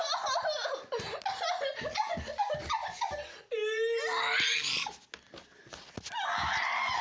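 A child laughing hard in quick, choppy bursts, with one long drawn-out shriek about three and a half seconds in.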